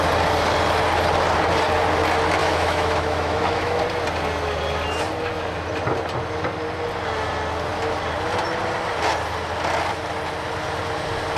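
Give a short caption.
Large Hitachi hydraulic excavator running under load: a steady diesel drone with a whining tone that wavers in pitch as it works, and scattered clanks and knocks of the bucket and soil being dumped into a dump truck bed.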